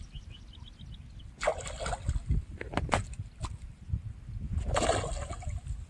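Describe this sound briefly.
A hooked rohu thrashing and splashing at the water surface while it is played on a long pole rod.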